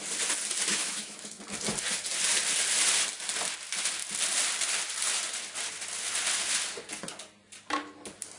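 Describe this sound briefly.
Clear plastic shrink-wrap crinkling and tearing as it is cut and pulled off a cardboard box, mixed with the rustle and scrape of the cardboard being handled. It is loud and continuous.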